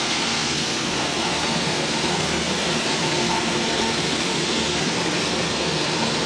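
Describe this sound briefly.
Beechcraft Duchess twin piston engines and propellers droning steadily, heard loud inside the cabin, with a regular low throb running under the noise.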